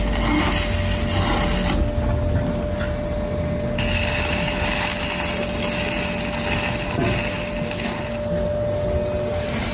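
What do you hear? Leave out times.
Stick (arc) welding on a steel truck wheel rim, welding a repair to the broken rim plate.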